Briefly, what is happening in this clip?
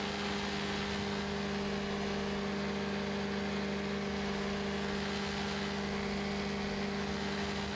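Ultralight aircraft's engine and propeller running steadily at cruise power in flight, one even pitch throughout with a wide rushing noise over it.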